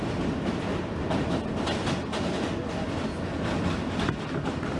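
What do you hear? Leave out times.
New York City Subway train running across a steel bridge, heard from inside the car: a steady, loud rumble of wheels on rails with irregular clicks and clatter over the rail joints.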